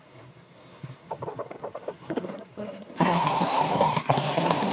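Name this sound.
string trimmer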